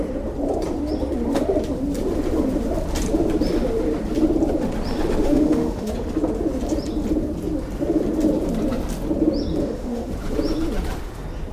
Recorded with a Tascam DR-700 in a Discesa alla Piazzetta, APM PLAY IN workshop 2016. Third Day
Saluzzo CN, Italy